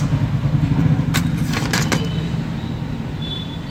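A few small, sharp clicks of smartphone parts and flex cables being handled, over a steady low hum.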